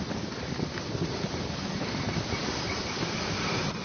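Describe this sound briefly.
Plastic snow sled sliding down a groomed snow slope: a continuous rough scraping hiss of the sled's base running over the snow, with wind rushing over the microphone.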